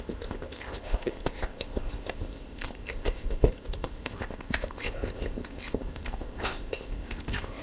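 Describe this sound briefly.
Close-up eating sounds of chocolate mousse cake: a spoon taking bites, with biting, chewing and crisp crunching as many short, irregular clicks.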